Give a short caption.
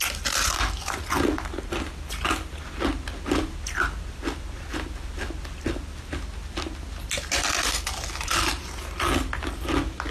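Close-up crunching as a person bites into a thin, brittle flat sheet of food.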